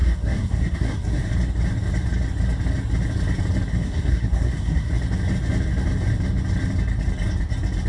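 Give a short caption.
Small-block Chevy 350 V8 idling steadily through Flowmaster 40 Series mufflers on a true dual exhaust with an X-pipe, heard from behind the tailpipes.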